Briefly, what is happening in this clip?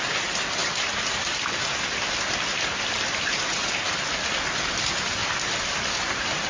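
Steady rain falling, with individual drops landing as sharp little ticks among a constant hiss; no thunder rumble.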